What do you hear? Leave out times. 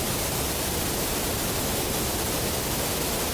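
Steady, even hiss of background noise from a field recording, with no knocks, howls or other distinct sounds in it.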